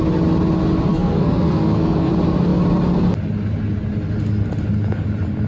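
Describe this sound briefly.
Gondola lift machinery and cabin running.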